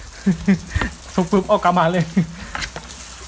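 Hands rubbing and kneading a seasoning paste into a whole raw chicken in a bowl, a wet, crackly squishing with a few sharp clicks, under a man's voice talking.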